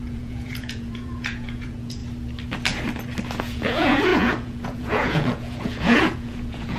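Backpack being handled and zipped shut: a few light clicks, then repeated rasping zipper pulls from about two and a half seconds in, over a steady low hum.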